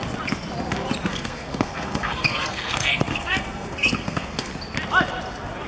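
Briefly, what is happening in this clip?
Footballers shouting and calling to each other during play, with occasional thuds of the ball being kicked.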